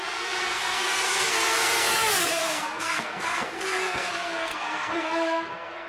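Rally car engine at high revs, swelling as the car closes in and dropping sharply in pitch as it passes. The note steps down again a couple of times, with a string of sharp cracks just after it goes by.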